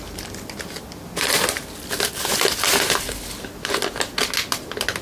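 A plastic anti-static parts bag crinkling as it is handled and opened by hand. After a quiet start it begins about one and a half seconds in and goes on as a string of short rustles and crackles.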